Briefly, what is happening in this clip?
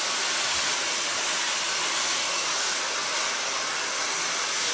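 Hand-held hair dryer blowing hot air, a steady unbroken rush of air.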